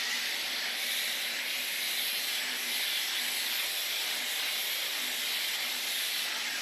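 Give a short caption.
Samsung SC18M21A0S canister vacuum cleaner running steadily with its nozzle on a rug, a loud even suction hiss.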